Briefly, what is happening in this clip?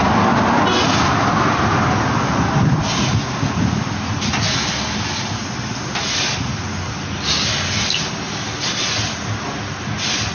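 Water splashed by hand onto a hot forged axe blade held in tongs, sizzling and spitting in short hissing bursts as each splash hits the steel: the edge being quenched by hand.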